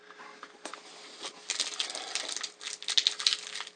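Plastic cereal-bar wrapper crinkling as it is handled and opened, a run of small irregular crackles starting about a second in.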